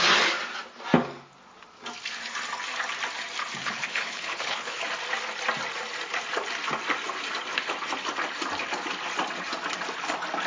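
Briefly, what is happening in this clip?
Water poured from a one-gallon jug into an ultrasonic humidifier's water tank.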